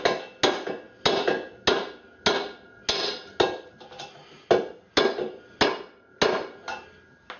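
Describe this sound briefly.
Hammer striking a metal bearing driver set in a motorcycle rear wheel hub.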